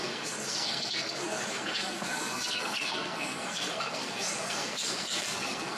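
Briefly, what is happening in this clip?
Many short, high-pitched animal squeaks and chirps, scattered irregularly and overlapping, over a steady background hiss.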